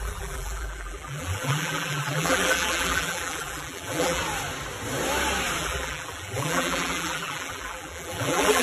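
BMW N54 twin-turbo 3.0-litre inline-six, fitted with aftermarket dual cone intake filters, idling and then blipped repeatedly, about six or seven rises and falls in revs roughly every second and a half. The engine is already warm, not a cold start.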